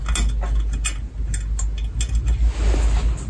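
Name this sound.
wire connectors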